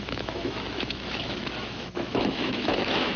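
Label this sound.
gunshot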